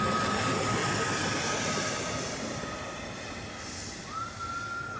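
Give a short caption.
Narrow-gauge steam locomotive hauling a coach away and fading, with steam hiss and a high steady squeal that dies down.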